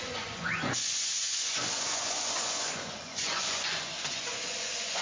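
Compressed-air hiss from the pneumatics of an automatic CNC machine for aluminium profiles: a loud hiss of about two seconds starting about a second in, then a shorter one about half a second after it ends. A short rising whine comes just before the first hiss.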